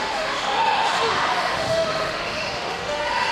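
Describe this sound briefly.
Echoing gymnasium hubbub: many overlapping voices talking, with basketballs bouncing on the hardwood court.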